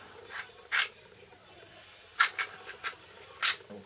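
Plastic clicks of a panel-mount PID temperature controller's mounting clip being slid along its plastic case and handled: several short sharp clicks, the loudest about two and a half seconds in.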